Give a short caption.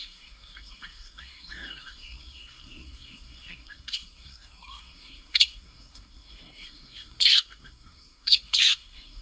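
Several birds chirping and calling.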